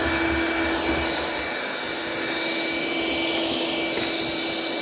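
DeWalt 20V MAX cordless handheld vacuum running steadily: a constant motor whine over the rush of air as its hose nozzle sucks up white dust and debris from a board.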